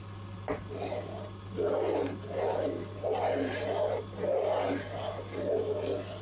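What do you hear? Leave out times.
Wooden spoon stirring thick semolina halwa in a nonstick pan.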